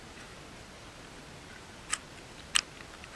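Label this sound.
camera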